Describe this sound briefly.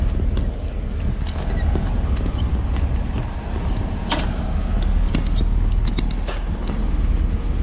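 Metal buckles on a curtainsider trailer's side curtain being unhooked one after another, each giving a sharp click or clank.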